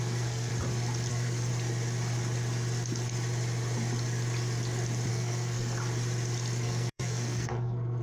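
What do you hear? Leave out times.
Bathroom sink tap running steadily while a face cleanser is rinsed off with splashed water.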